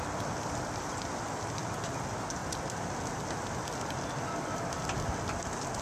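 Chicken breasts and tenders sizzling on aluminium foil over a charcoal grill: a steady hiss with scattered small pops and ticks.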